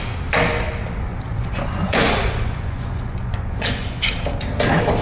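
Steel wire lift cable being worked around a sheave on a four-post car lift's steel runway: a series of sharp metallic knocks and clunks, the loudest about two seconds in.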